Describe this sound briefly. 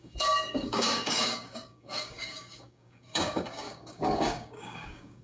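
Metal spatula clanking and scraping against a wok while the stir-fry is scooped out.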